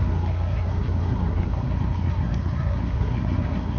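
Narrowboat's diesel engine running steadily at cruising revs, a low, even drone.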